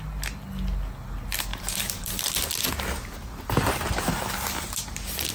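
Clear plastic bag of a craft kit crinkling and crackling as it is handled, in irregular bursts, with a couple of soft handling bumps.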